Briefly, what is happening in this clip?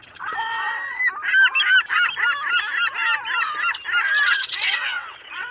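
A large flock of birds honking and calling over one another in a dense, continuous chorus.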